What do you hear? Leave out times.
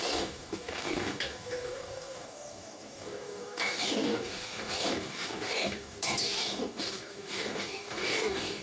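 Metal spatula stirring chopped onions frying in oil in a metal kadai: repeated irregular scrapes and clinks against the pan over the sizzle of frying.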